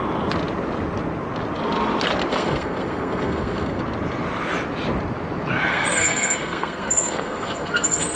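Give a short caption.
Electric bike rolling along a rough dirt trail: steady tyre and wind noise with frequent knocks and rattles over bumps.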